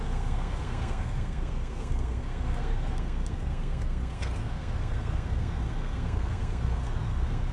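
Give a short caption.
Semi-truck's diesel engine running steadily under light load as the rig crawls in low-range gear, heard through the open cab window.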